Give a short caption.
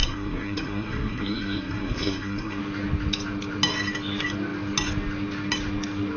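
Metal spoon and fork clinking and scraping on a plate at irregular moments, with wet chewing sounds close to the microphone. A steady low hum runs underneath.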